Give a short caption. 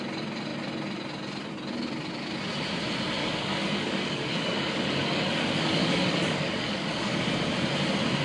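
Scania N230UB bus's five-cylinder diesel engine heard from inside the passenger saloon, running steadily.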